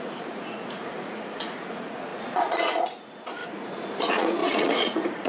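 Masala paste frying in oil in an aluminium pressure cooker with a steady sizzle. From a little past halfway, metal utensils clink and scrape against the cooker in a run of short sharp knocks.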